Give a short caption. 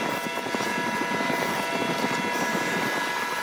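Old cast-iron jointer running, its cutterhead planing a weathered pallet board fed across it: a steady whine over a hiss of cutting.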